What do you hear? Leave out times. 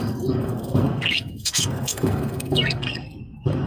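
A flock of budgerigars chirping and warbling. A thin whistle and a quick run of repeated high chirps come first.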